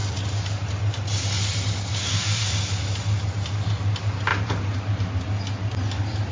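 A countertop electric oven hums steadily while a metal loaf pan scrapes onto its wire rack with a hiss, then the oven door shuts with a click about four and a half seconds in. Faint regular ticking, like a mechanical oven timer, runs underneath.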